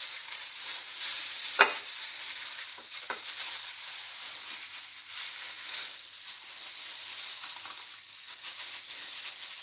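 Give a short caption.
Thin plastic food-prep gloves crinkling and rustling steadily as hands fold and roll a filled flatbread wrap.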